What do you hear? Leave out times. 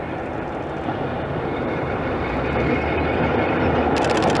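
A four-car vintage Kotoden electric train running across a steel girder railway bridge.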